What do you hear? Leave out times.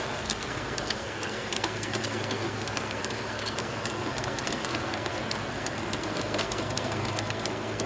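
G-scale model freight cars rolling past on garden-railway track.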